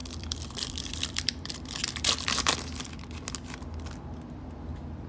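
Foil wrapper of an O-Pee-Chee Platinum hockey card pack being torn open and crinkled by hand: a rapid crackling that is loudest about two and a half seconds in, then dies down.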